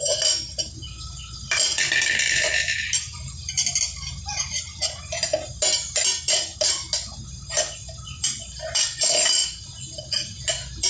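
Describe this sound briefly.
A metal spoon clinking and scraping inside a stainless steel mixer-grinder jar, with its steel lid clattering on and off, in irregular clusters of sharp clinks.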